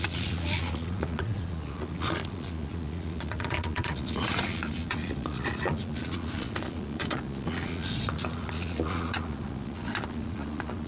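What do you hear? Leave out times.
Scattered light clicks and taps of fingers and a flathead screwdriver working the plastic retainer of a clutch hydraulic line's quick-connect fitting, over a steady low hum. The clicks are irregular, a few sharper ones standing out.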